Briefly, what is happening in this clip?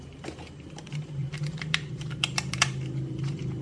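Light clicks and taps of small plastic and diecast metal parts being handled and fitted, with a precision screwdriver turning tiny screws into a diecast model car's body shell.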